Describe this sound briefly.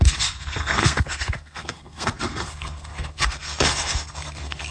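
A cat eating from a paper plate close to the microphone.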